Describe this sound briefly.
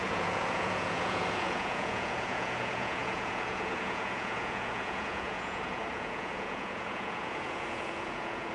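A large diesel bus engine running close by.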